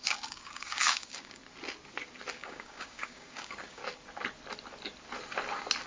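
A bite into a crisp fried spring roll followed by crunchy chewing: two loud crunches at the start and about half a second in, then a run of smaller crunches.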